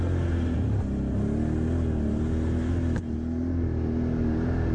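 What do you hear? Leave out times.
Can-Am Outlander XMR ATV's V-twin engine running under load on a rocky trail, heard close up from on board, its revs rising and falling over and over as the throttle is worked.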